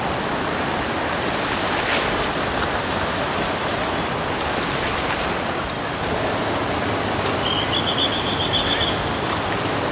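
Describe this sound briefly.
Steady rushing of sea water churned against the quay by a docked ferry's propeller wash, with wind buffeting the microphone and a low, steady hum from the ship.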